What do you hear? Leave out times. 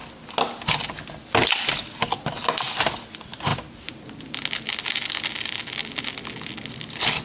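Hands squishing and poking thick, glossy slime, trapped air popping out in sharp cracks and clicks at irregular intervals.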